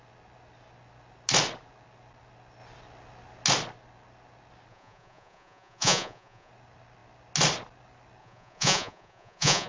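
Canon EOS-1Ds Mark III shutter firing six times at uneven intervals, each a sharp click with a brief tail, the last two close together. Each click is one frame of a focus stack, taken as the focus point moves along the subject.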